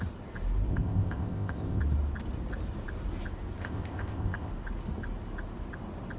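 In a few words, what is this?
turn signal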